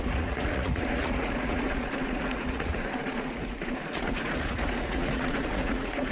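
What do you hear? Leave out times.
Mountain bike riding over slickrock sandstone: rolling tyre noise with scattered clicks and rattles from the bike and a steady low hum.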